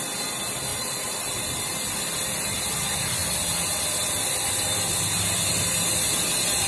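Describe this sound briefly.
Holy Stone HS120D quadcopter's motors and propellers buzzing with a steady high whine as it flies low.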